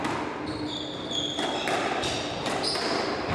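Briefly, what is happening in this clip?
Squash rally: the ball is repeatedly struck by rackets and smacks off the walls, with short high squeaks of shoes on the wooden court floor between the hits.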